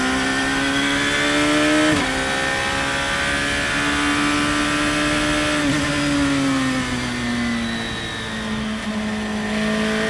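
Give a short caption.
Radical open-cockpit race car's engine running at high revs under hard acceleration.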